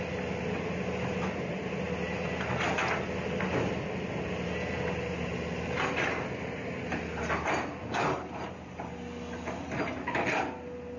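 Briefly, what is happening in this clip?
Long-arm SK07 excavator's diesel engine running steadily with a constant whine, while the bucket and arm linkage give sharp clanks and knocks as it digs and spreads earth.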